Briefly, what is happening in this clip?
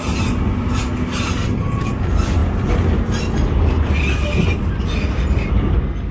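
1928 Plymouth HLC-2 25-ton locomotive rolling slowly along jointed track and over a switch. Its engine gives a steady low drone throughout, under frequent clanks and clicks from the wheels and rail joints.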